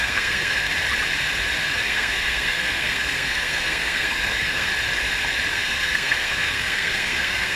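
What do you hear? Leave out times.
Mountain stream rushing steadily over rocks, a constant hiss of flowing water. Three brief ticks stand out.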